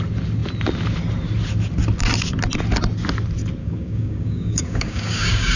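Scattered clicks and knocks of gear being handled in an aluminium jon boat over a steady low hum, with a cluster of louder knocks about two seconds in and a hiss coming up near the end.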